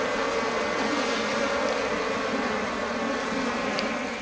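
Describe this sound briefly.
A mass of honeybees buzzing in a steady hum as the colony clusters on a hollow log and the wall of a wooden hive box during its transfer into the box.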